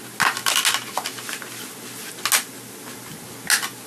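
Hands handling disc cases and packaging: a cluster of light clicks and rustles about half a second in, then single clicks near the middle and near the end, the last the loudest.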